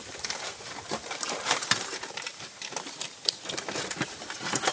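Live mud crabs crawling on an aluminium plate, their legs and claws tapping and scraping on the metal in irregular clicks.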